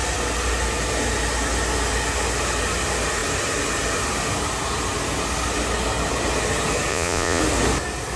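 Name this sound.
hair dryer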